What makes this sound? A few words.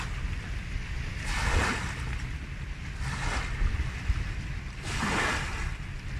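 waves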